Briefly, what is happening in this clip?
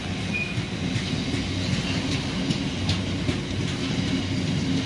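Bogie tank wagons of a long freight train rolling steadily past close by, their wheels clattering over the rail joints with a continuous low rumble.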